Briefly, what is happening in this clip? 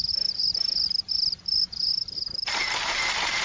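Cricket chirping in a run of short, evenly repeated high trills.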